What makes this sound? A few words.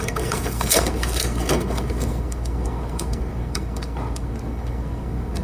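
screwdriver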